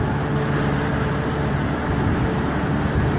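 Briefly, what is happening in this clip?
Kubota M6040 SU tractor's four-cylinder diesel engine running steadily, heard close up from on the tractor as it drives through a flooded rice paddy.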